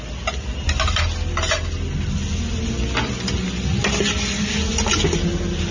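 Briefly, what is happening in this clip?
A metal spoon scraping and clanking against an aluminium pot as shredded chicken goes in and is stirred into carrots sautéing in oil, with frying sizzle underneath.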